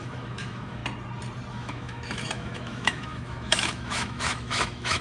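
A few scattered clicks, then from about two-thirds in a steady run of sharp mechanical clicks, about three or four a second, as a tool tightens the tensioning bolt on the sign frame's bracket to pull the sign tight. A low steady hum underneath.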